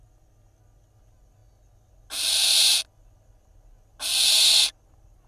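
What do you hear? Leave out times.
Barn owl nestlings giving rasping, hiss-like screech calls.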